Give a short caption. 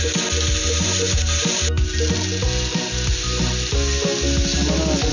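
Sliced vegetables sizzling in hot oil in a nonstick wok, stirred and tossed with a wooden spatula in quick repeated strokes against the pan.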